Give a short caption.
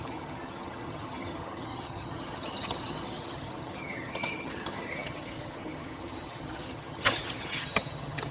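Birds chirping, with scattered knocks, creaks and rustles as a log is wheeled over leaf litter and twigs on a two-wheeled log trolley.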